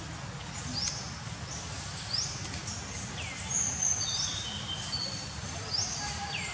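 Birds calling with short high whistled notes, some arching and some sweeping down in pitch, about one a second, over a steady low rumble of outdoor noise.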